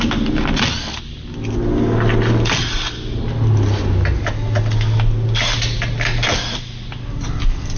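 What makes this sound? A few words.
cordless driver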